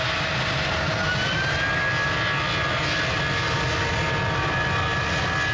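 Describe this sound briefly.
Airbus A320's twin IAE V2500 turbofan engines spooling up for takeoff, a steady jet engine noise that grows louder.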